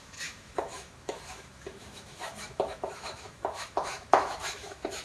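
A stick of chalk writing on a chalkboard: a quick, irregular run of short taps and scrapes, one for each stroke of the letters, the loudest a little over four seconds in.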